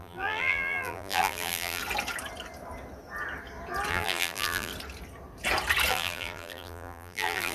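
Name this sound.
cat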